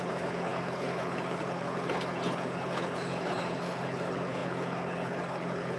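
Engine of construction-site equipment running steadily at constant speed, with a couple of faint knocks about two seconds in.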